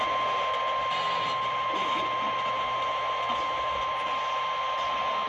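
NOAA Weather Radio warning alarm tone: one long, steady, high beep over static, coming through a Midland GXT handheld radio's small speaker. It cuts off abruptly just before the end. The tone signals that a warning, here a severe thunderstorm warning, is about to be read.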